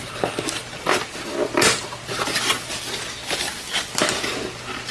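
Cardboard box and paper wrapping being handled as parts are unpacked: soft rustling and scattered light clicks, with one sharper click about one and a half seconds in.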